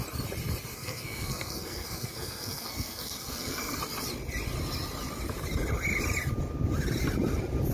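Axial SCX24 micro RC crawler, with its 66-turn 050 motor and metal transmission gears, whirring faintly as it crawls over dirt and sticks. A steady low rumble on the microphone runs under it.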